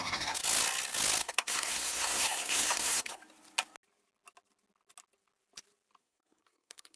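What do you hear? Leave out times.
A notched MDF panel being handled on a workbench.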